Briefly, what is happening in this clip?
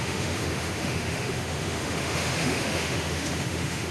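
A boat engine hums steadily.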